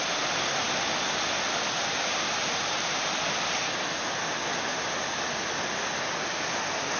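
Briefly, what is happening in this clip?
Steady rushing of a muddy flooded stream in spate, an even noisy wash with no pauses.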